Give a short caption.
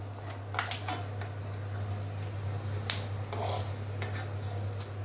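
Metal mesh ladle scraping and clicking against an iron kadai as melon seeds are stirred while they roast in ghee.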